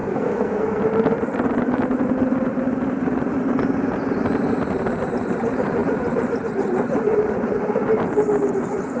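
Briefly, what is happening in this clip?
Go-kart motor running at speed, heard from on board the kart: its drive note rises and falls in pitch as it slows and picks up through the corners.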